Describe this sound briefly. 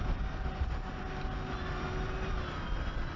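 New Holland T6.160 tractor's diesel engine running under load while pulling a reversible plough through the soil.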